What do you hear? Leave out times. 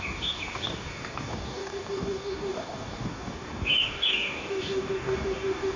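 Birds singing and chirping, with short high calls and trills repeating throughout.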